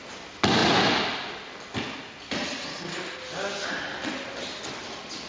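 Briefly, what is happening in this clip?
Thumps of aikido practitioners landing on the dojo mat in throws and break-falls, several in all.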